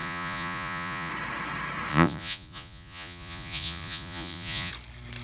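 Early-2000s RCA CRT television's salted circuit board shorting out as water is poured on it while the set is powered: one loud sharp pop about one and a half seconds in, then scattered crackling and snapping, settling into a steady electrical buzz.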